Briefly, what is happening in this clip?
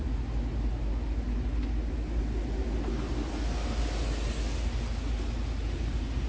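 Steady low rumble of street traffic.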